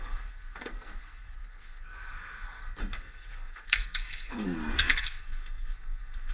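Metal capture pole clinking and scraping against the vending machine's sheet-metal frame: a few light knocks, then two bursts of sharp metallic clinks about three and a half and four and a half seconds in. Between them comes a short falling voice-like sound.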